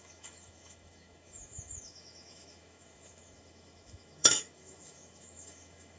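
A single sharp metallic clink about four and a half seconds in, as a metal spoon and scissors are put down on the table. Small birds chirp in the background, with a quick run of chirps about two seconds in.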